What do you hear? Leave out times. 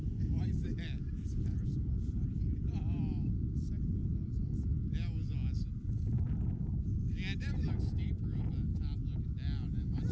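Steady, loud wind rumble on a GoPro's microphone during a downhill ski run, with skis scraping over the snow.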